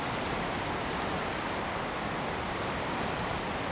龜灣, Lüdao Township - On the coast
On the coast, Sound of the waves
Zoom H2n MS +XY